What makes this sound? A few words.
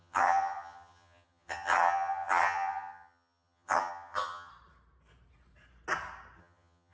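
dog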